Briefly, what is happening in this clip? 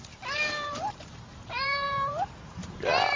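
A cat stuck in set concrete up to its head, meowing in distress.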